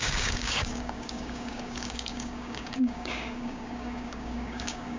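Plastic wrapping crinkling briefly as a candle is unwrapped, stopping within the first second. After that, near silence with a few faint handling ticks.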